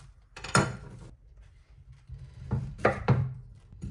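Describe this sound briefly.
Kitchen prep sounds: scattered knocks and clatter of produce being handled.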